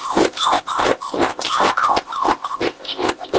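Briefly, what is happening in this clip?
Close-miked teeth crunching and chewing frosty balloon ice: a dense, rapid crackle of crunches with a few louder bites.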